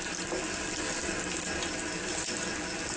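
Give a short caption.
Cauliflower fritters sizzling and crackling in hot frying oil, the sizzle slowly fading as they are lifted out with a wire skimmer.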